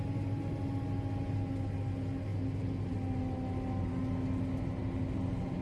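Self-propelled forage harvester working through standing maize, its engine and chopping machinery running with a steady drone, heard from inside the cab. A constant low hum carries a few held tones throughout.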